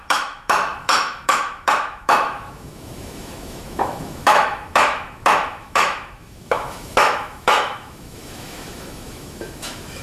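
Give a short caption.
Wooden mallet rapidly tapping a tight tenon into its mortise, wood on wood.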